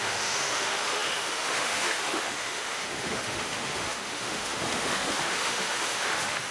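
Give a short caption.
Wind buffeting the microphone over the wash of waves, rising and falling in gusts.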